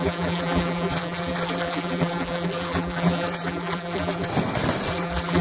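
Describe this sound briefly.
Meyer optical colour sorter running: a dense, steady rattle of material streaming down the chutes, with rapid clicking from the air-jet ejector valves.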